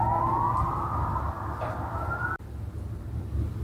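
A wailing siren, its pitch sweeping slowly upward for about two and a half seconds before it cuts off abruptly, leaving faint room tone.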